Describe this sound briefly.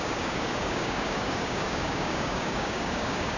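Steady rushing water like a waterfall: an even, unbroken hiss that does not change.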